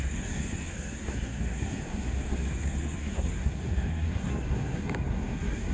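Street traffic: a low, steady engine rumble from a small car creeping toward the microphone and other vehicles idling nearby, getting slightly louder in the second half.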